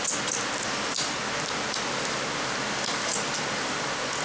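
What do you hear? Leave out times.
Black cat sucking on a person's skin.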